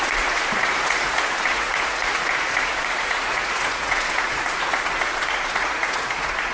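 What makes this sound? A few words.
audience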